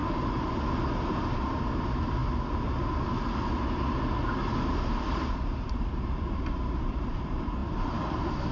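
Loud, steady engine drone and wind rush inside a small jump plane's cabin with the exit door open, with a steady whine running through it.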